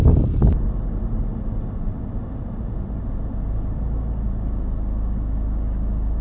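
Wind buffeting a bicycle-mounted camera's microphone for about a second, then an abrupt switch to the steady low rumble of a car driving, heard from inside the cabin.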